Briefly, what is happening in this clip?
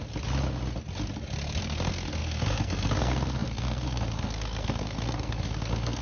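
The 1927 Avions Voisin land-speed-record car's big multi-cylinder engine running very loud through short open exhaust stubs. It runs at a fast idle, and its pitch rises and falls several times as the revs change, with a few brief dips.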